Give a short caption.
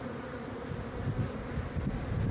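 A mass of honeybees buzzing in a steady hum as they swarm over an open hive box.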